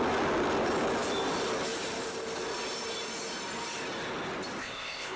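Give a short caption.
Alco diesel locomotive 844 approaching under power, its engine growing steadily louder.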